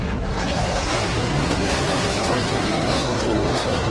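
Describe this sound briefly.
L-39 Albatros single-engine jet trainer making a fast low pass at about 350 knots.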